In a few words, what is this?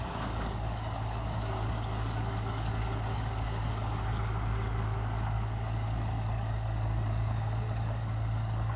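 diesel engine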